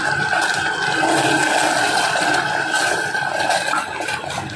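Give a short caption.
Water at a rolling boil in a stainless steel saucepan.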